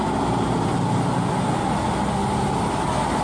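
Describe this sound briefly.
Big coach buses' diesel engines pulling round tight bends, their pitch climbing and dropping as they change gear. Two short horn toots swoop up and down in pitch.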